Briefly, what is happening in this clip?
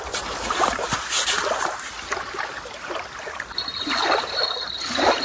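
Small waves lapping and washing onto a sandy lake shore in irregular soft splashes.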